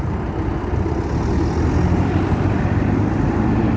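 Optare Solo single-decker bus pulling away close by, its engine running under load, with a faint high whine slowly rising in pitch.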